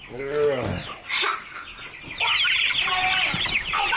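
Young chicks peeping in a brooder: many short, high peeps that thicken into a busy chorus about halfway through. A single knock sounds just after a second and a half.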